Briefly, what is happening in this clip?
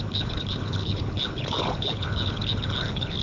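Frogs chorusing in a steady high trill.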